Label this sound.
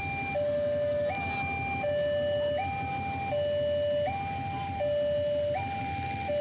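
level crossing alarm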